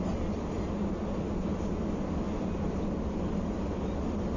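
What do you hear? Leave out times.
Steady engine drone and road noise inside a Mercedes-Benz intercity coach cruising at highway speed, with a constant low hum under it.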